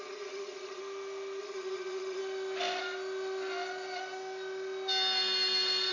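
Router in a router table running at a steady whine while a walnut strip is fed onto the spinning bit to rout an oval slot. The bit bites into the wood about two and a half seconds in, and the cutting grows louder and brighter near the end.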